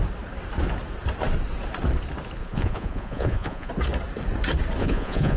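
Footsteps on a wooden boardwalk: an irregular run of knocks from people walking on the planks.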